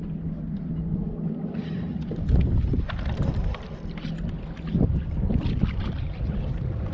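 Wind buffeting the microphone and water slapping a small boat's hull, turning gusty and irregular from about one and a half seconds in.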